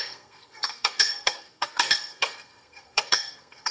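A metal spoon clinking quickly and irregularly against the side of a glass bowl while stirring borax solution for slime, several clinks a second.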